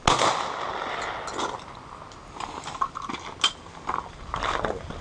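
A single shot from a Browning Silver Hunter 12-gauge semi-automatic shotgun about a third of a second in, with a trailing echo. A few lighter clicks and knocks follow over the next few seconds.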